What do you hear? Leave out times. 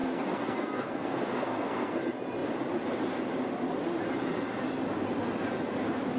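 BNSF double-stack intermodal freight train's container cars rolling past: a steady rumble of steel wheels on the rails, with repeated clicks as the wheels run over the track.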